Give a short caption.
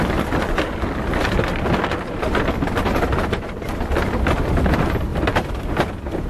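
A small vehicle rolling across the wooden-plank deck of a suspension bridge: a steady low rumble with dense rapid rattling, mixed with wind buffeting the microphone.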